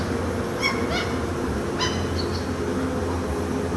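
Gulls calling: a short run of brief high calls about a second in and another short call at two seconds, while the flock jostles over bread.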